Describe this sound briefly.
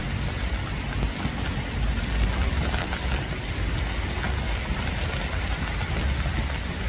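Steady rain falling.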